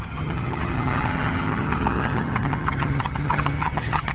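Harness horses' hooves clip-clopping rapidly, the strikes growing clearer from about two seconds in, over a steady low hum.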